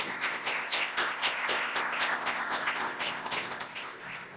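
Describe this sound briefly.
Audience applauding.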